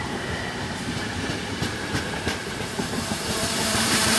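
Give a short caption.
FS E.444 electric locomotive hauling a train of Intercity coaches past along the platform.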